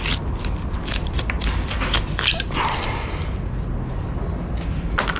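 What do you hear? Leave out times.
Knife cutting into a large spangled emperor as it is filleted.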